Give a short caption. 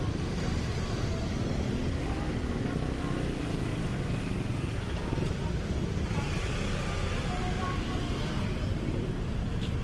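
Busy street traffic: motorcycle and car engines running in slow, crowded traffic, with people's voices around.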